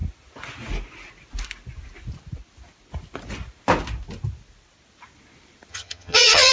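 Scattered thumps and footfalls on carpet, then near the end a plush squeaky toy squeezed: a loud squeal about a second long with a wavering, gliding pitch.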